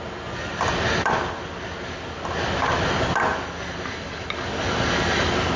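Hammer striking a steel centre punch held against a diesel engine block, tapping alignment marks: four sharp metallic taps in two pairs about two seconds apart, then a light tick.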